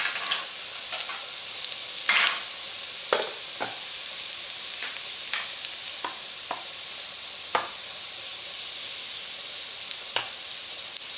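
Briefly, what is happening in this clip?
Minced garlic sizzling in hot oil in a wok as it fries towards brown, a steady high hiss. About ten scattered sharp clicks and scrapes of a spatula stirring against the pan.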